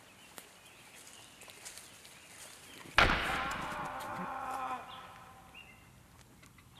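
A sudden loud hit about three seconds in, with a pitched tail that rings on and fades over nearly two seconds.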